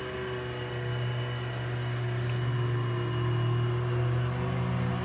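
Service truck's engine running steadily just after a remote start from the crane controller, with the PTO engaged to drive the hydraulics; the sound grows a little louder through the middle of the stretch.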